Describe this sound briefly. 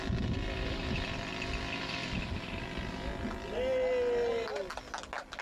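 Indistinct voices of people talking, with a faint, steady high-pitched engine whine from a radio-controlled model plane flying in to land.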